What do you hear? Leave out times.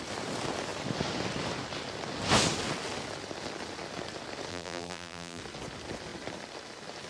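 Light rain falling steadily, with a few brief louder swells.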